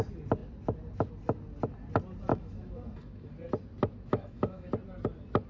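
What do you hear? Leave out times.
Chef's knife slicing cucumbers on a plastic cutting board.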